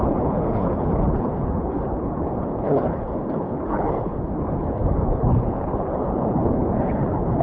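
Churning ocean surf and sloshing water, muffled through a waterproof camera housing with no external mic: a dense, steady rushing noise.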